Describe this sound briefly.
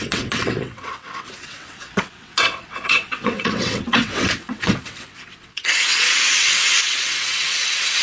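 Angle grinder cutting notches into a small steel piece held in a bench vise.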